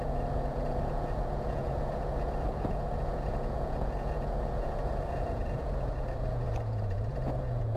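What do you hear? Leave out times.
Acura Integra race car's four-cylinder engine heard from inside the stripped cockpit, running hard at high revs over constant wind and road noise.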